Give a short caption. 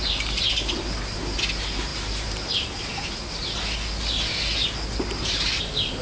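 Small birds chirping outdoors, a string of short, quick, falling calls repeated throughout, over a steady high-pitched whine.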